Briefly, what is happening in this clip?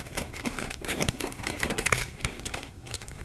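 Aluminium foil being crinkled and crimped by hand into a small boat shape.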